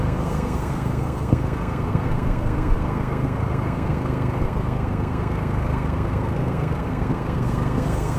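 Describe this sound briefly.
Road-works machinery: an engine running steadily, with a high whine that drops out and returns several times.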